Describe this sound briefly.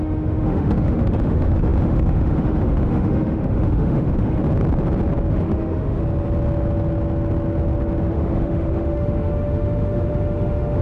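Bajaj Pulsar 200NS single-cylinder engine running at a steady cruising pace, its pitch holding nearly constant.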